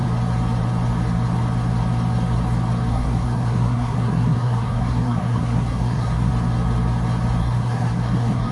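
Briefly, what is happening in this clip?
Steady low hum of a running ceiling fan's motor, unchanging throughout.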